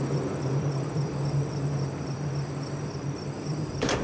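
Crickets chirping steadily in a night-time ambience, a fine high trill with evenly repeating pulses, over a low steady hum.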